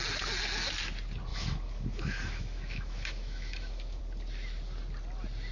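A brief burst of splashing water in about the first second, from a hooked sturgeon near the surface beside the boat. After it, a low, steady background of water around the boat with a few faint clicks.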